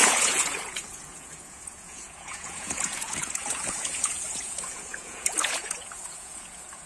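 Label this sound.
water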